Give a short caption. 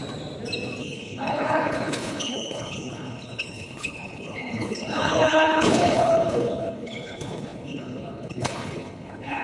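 Badminton rallies: racket strings hitting a shuttlecock in sharp cracks, echoing in a large hall, with players' voices and calls between the rallies.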